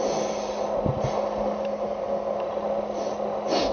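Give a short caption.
Steady low hum with a drone above it, broken by scattered light clicks and a few breathy puffs and rustles close to the microphone.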